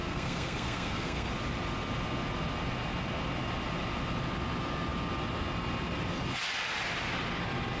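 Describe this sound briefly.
NJ Transit ALP46 electric locomotive's VVVF traction inverter whining with several steady tones over a deep rumble as the locomotive departs, shoving its train.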